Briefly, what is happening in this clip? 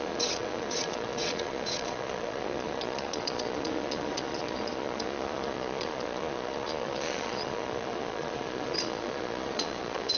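Ratchet wrench with an 11/16 socket clicking through several short strokes as it loosens the oil level port plug on a spring-applied wet brake.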